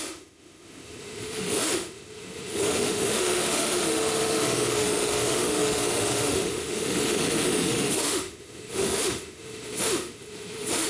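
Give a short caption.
Scale model V8 engine in an RC drag car running at idle.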